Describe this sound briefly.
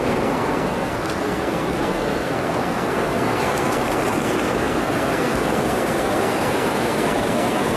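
Steady rush of a fast river running over rocks, even throughout.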